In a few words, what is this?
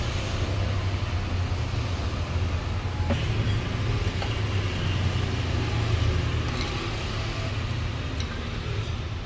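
background noise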